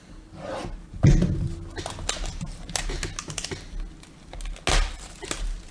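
Plastic shrink-wrap being torn and peeled off a sealed cardboard card box by gloved hands: irregular crinkles and small clicks, with a knock about a second in and a sharp tap near the end.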